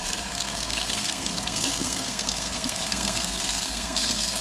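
Tap water running steadily over a freshly skinned tilapia fillet as it is rinsed under the faucet.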